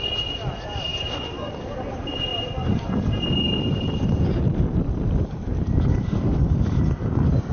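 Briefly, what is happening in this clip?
City street sound.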